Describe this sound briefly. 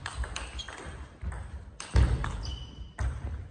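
Table tennis rally: the ball clicking repeatedly on the table and the players' bats.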